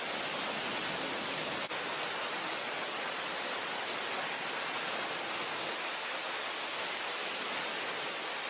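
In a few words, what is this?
noise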